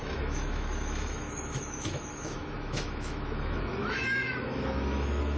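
Dennis Trident 2 double-decker bus heard from inside the saloon: the engine's low drone with a thin high whine, the 'hoover' sound, in the first half, and a few knocks and rattles. About four seconds in the drone eases off and builds again a second later, while a short squeal rises and falls.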